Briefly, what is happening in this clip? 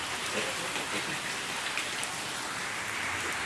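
Steady rain falling on a wet yard: an even hiss of drops.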